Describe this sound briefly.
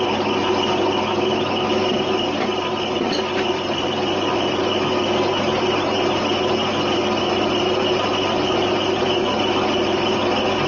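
Lathe turning a boring head, its boring bar cutting through the worn bearing bore of a Landini 6550 tractor steering arm on another pass. A steady machine whine with ringing cutting tones.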